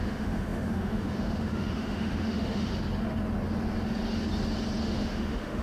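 Steady low hum of distant vehicle engines, with one humming pitch that cuts off shortly before the end. Faint high-pitched sounds come and go over it.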